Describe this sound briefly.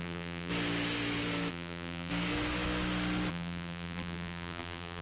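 Pulling tractor's engine at full throttle, very loud, dragging a weight-transfer sled down the track.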